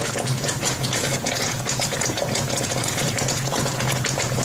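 Thick semolina halwa bubbling and spluttering in a kadhai, with quick, irregular small pops and crackles as the last of its sugar syrup cooks off.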